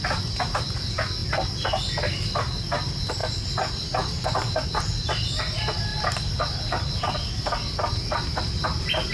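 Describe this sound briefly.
Steady high-pitched trill of crickets or other insects.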